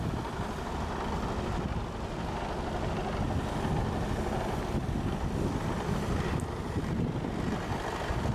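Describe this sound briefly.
Mercedes-Benz Actros 2545 tractor unit's diesel engine idling steadily.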